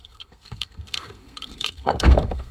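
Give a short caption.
Handling noise of a phone held close to its microphone: rustling and rubbing against a hand and shirt.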